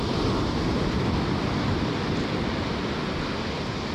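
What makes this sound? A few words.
ocean surf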